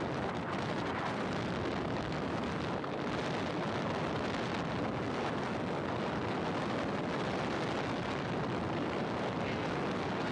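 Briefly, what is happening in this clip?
Wind rushing hard over the microphone of a moving vehicle, a loud steady roar with the vehicle's running noise underneath.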